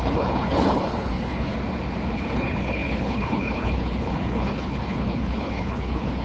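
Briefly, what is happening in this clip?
Running noise inside an MTR Tung Chung Line A-train electric multiple unit: a steady low rumble of the train travelling along the track.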